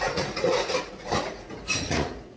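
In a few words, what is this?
dishes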